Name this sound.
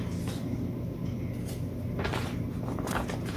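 paper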